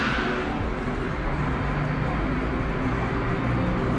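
Casino-floor ambience: a steady, dense wash of noise with a low hum and indistinct voices, starting suddenly.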